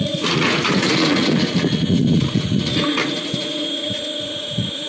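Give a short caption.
Steady electric hum from the mobile band sawmill's motor-driven log-handling gear.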